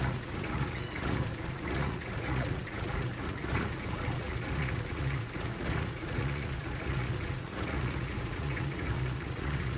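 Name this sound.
car engine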